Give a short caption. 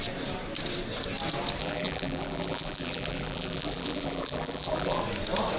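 Poker chips clicking together in short, irregular bursts as players handle and stack them at the table, over a steady murmur of many voices in a large room.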